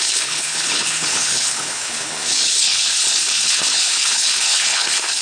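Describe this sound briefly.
Ground firework on pavement spraying sparks with a loud, steady hiss and crackle.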